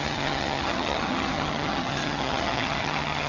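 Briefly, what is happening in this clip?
Wood-Mizer LT40 Wide diesel sawmill running as its band blade cuts through a pine cant, a steady engine sound under a hiss.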